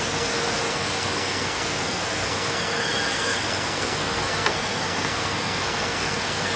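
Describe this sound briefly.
Costa wide belt sanding line (2005, 52-inch KBH machines) running, a loud steady industrial drone with a constant hum.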